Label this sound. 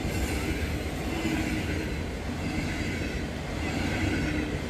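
passenger train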